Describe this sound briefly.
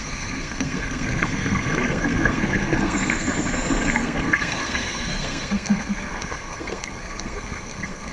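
Scuba diver breathing through a regulator underwater.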